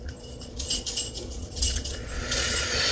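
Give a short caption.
Small bell on a feathered cat toy jingling as the toy is shaken: two short jingles early, a pause.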